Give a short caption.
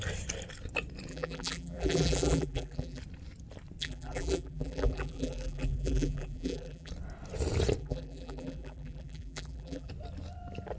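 Close-miked eating of bakso aci in spicy broth: wet chewing and smacking, mixed with a wooden spoon scraping and dipping in a white enamel bowl. The run of small clicks and mouth noises is unbroken, with a few louder moments.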